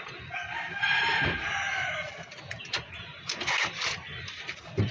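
A rooster crowing once, a long call of about a second and a half near the start, followed by a few sharp clicks.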